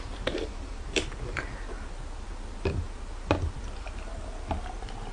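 A plastic water bottle being handled, with scattered clicks and crackles, then water starting to pour from it into the blender's glass jar near the end. A steady low hum runs underneath.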